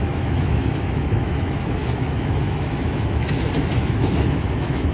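Steady, loud rumble of a New York City subway car running on its rails, heard from inside the car. A few faint high clicks and ticks about a second in and again around three and a half to four seconds.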